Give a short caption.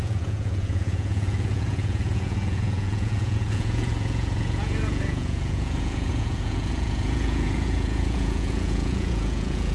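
Tuk-tuk (auto-rickshaw) engine running as it drives, with a steady low drone.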